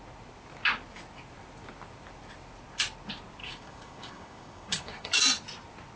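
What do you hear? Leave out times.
Scattered metallic clicks and clinks of a hex key and wrench working the fasteners of the cast iron spring block under a Hammer C3 31 jointer's infeed table. There are about seven sharp clicks.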